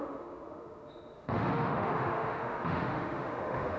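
A volleyball struck hard by hand, the hit echoing through a gym about one and a half seconds in, followed by two softer hits over the next two seconds as the rally goes on.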